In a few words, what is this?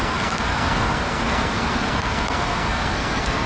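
road traffic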